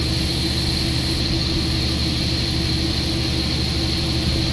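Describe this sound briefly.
KiHa 40 diesel railcar under way: its diesel engine drones steadily, with running noise heard inside the carriage.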